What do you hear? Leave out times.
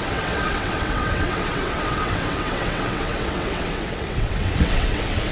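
Hurricane Laura's strong winds and heavy rain rushing steadily.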